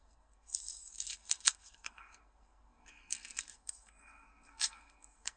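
Masking tape being peeled off a small diecast toy car's painted body and handled: irregular sharp crackles and rustling, with two louder snaps about one and a half seconds in and near the end.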